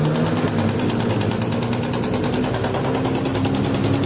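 Yamaha Jupiter MX 135's liquid-cooled single-cylinder four-stroke engine running steadily with a loud, fast clatter from the top end. The clatter comes from a stretched cam chain whose tensioner has run out of travel.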